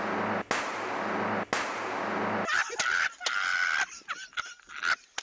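Three harsh bursts of loud noise, about a second each and back to back, then a man laughing hard in high-pitched, broken bursts, with a dull, low-quality sound.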